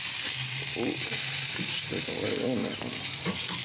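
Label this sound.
grilling meat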